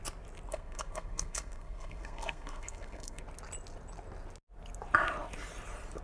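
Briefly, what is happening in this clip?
Close-miked chewing and biting of mutton, rice and green chilli, with many wet mouth clicks and smacks.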